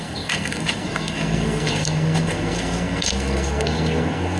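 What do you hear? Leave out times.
A few sharp clicks and rattles of dry cat kibble against a plastic food container.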